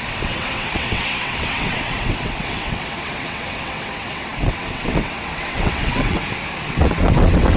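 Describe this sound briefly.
Steady jet aircraft noise across an airport apron.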